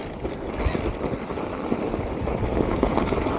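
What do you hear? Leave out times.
Mountain bike riding down a snowy trail: tyres running over packed snow with a steady rumble, and the bike rattling and knocking irregularly over bumps.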